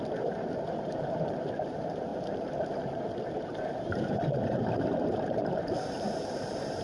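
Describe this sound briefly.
Scuba diver breathing through a regulator underwater.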